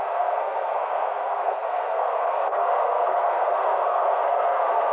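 Steady road and tyre noise heard from inside a car cruising on an expressway, an even hiss with no change in pitch.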